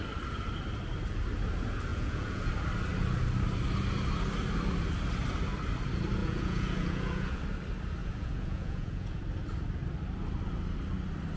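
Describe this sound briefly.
Road traffic on a city street.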